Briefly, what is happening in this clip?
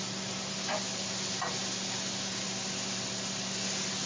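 Banana blossom and bitter melon sizzling in oil in a skillet while a spatula stirs them.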